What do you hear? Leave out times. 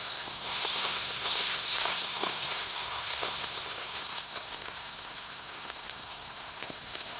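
Potatoes frying in a pan over a campfire, sizzling loudly.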